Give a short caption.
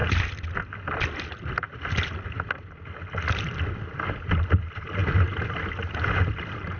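Rushing whitewater of a river rapid, with waves slapping and splashing against a kayak's hull.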